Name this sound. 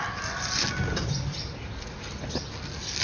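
knife chopping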